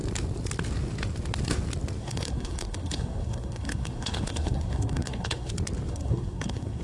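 Crackling fire: scattered sharp pops and snaps over a low, steady rumble.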